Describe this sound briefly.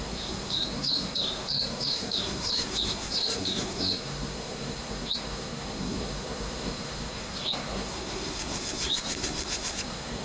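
Small birds chirping.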